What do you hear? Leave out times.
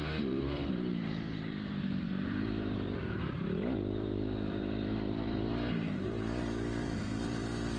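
A 2006 Honda CRF250R four-stroke single-cylinder dirt bike ridden hard around a motocross track, heard from on the bike. Its engine revs rise and fall repeatedly as the throttle is worked through the gears and corners.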